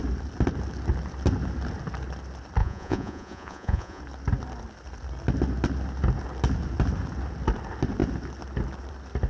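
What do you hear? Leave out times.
Fireworks display: aerial shells bursting in a rapid, unbroken string of sharp bangs over steady crackling.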